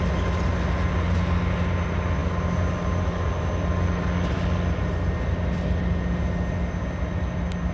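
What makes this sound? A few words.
diesel locomotive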